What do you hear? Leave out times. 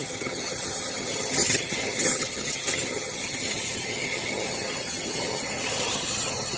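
Vacuum cleaner running steadily as its crevice tool sucks up sequins and glitter from carpet, with a few sharp clicks and rattles as pieces go up the nozzle.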